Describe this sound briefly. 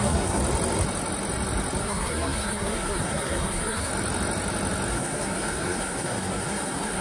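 BMW X5's 4.8-litre V8 idling steadily, heard from the open engine bay, with the air conditioning on full as the refrigerant is charged.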